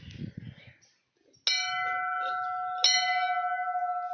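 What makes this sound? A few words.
temple bell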